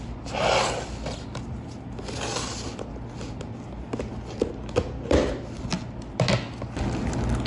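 Plastic food-storage containers being handled: two soft plastic rustles, then a run of sharp plastic clicks and snaps, the loudest about five seconds in, as a snap-lock lid is unclipped and pulled off.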